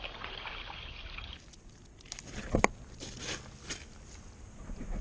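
Water sloshing and splashing in a hole in the ice as a hand works in it, with a few sharp knocks, the loudest near the end.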